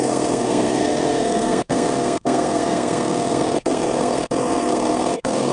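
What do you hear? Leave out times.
Gobege 12V portable air compressor running steadily as it inflates a tire through a chuck on the valve stem, with a steady hum and whir. The sound breaks off for an instant several times.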